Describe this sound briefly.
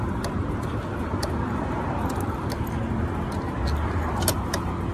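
Steady low vehicle rumble, with a scatter of short sharp clicks as buttons on a Harley-Davidson touring motorcycle's fairing are pressed.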